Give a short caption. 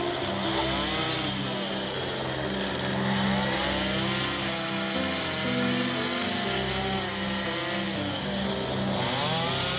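Chainsaw with a Stihl bar cutting into soft western red cedar, its engine speed swinging up and down as the throttle is worked.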